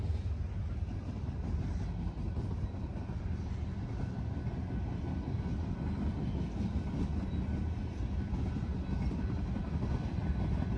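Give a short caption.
A Union Pacific freight train's cars rolling past in a steady stream of wheel-on-rail noise, heaviest in the low end.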